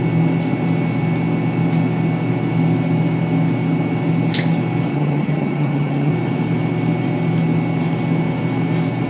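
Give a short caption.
A steady low machine hum with a thin high whine runs throughout.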